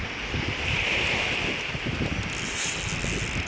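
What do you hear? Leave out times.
Wind buffeting the microphone over the wash of surf breaking on the beach.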